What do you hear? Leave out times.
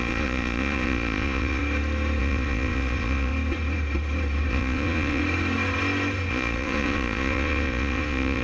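Onboard sound of an SK Modified race car's small-block V8 running hard at racing speed. Its pitch rises and falls as the driver gets on and off the throttle around the laps.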